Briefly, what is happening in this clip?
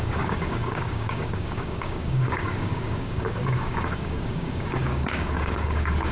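Paper being folded and creased by hand: scattered light taps, crinkles and rustles.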